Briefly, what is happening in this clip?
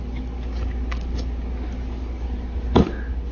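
Crystal Mud clear slime being worked by hand, giving a few sharp pops.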